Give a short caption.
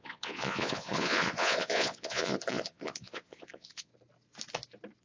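A cardboard trading-card box being opened by hand: the cardboard is torn and its flaps pulled back, and the foil-wrapped card packs inside are slid out and handled, giving rapid crackling and scraping.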